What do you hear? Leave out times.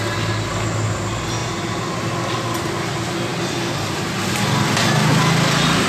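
Steady mechanical background noise, like a fan or passing traffic, with a few light clicks of wire mesh being handled as the parts of a wire fish trap are fitted together.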